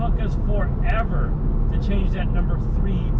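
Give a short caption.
Steady drone of a car's engine and tyres heard from inside the cabin at highway speed, with a man's voice talking over it.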